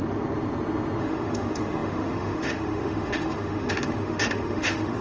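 Scattered light clicks from a computer keyboard and mouse in use, about ten in all, some in quick pairs. Under them runs a steady low hum of room tone.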